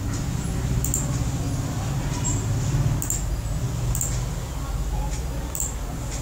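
Computer mouse button clicking four or five times, short sharp press-and-release clicks a second or two apart, over a low steady hum.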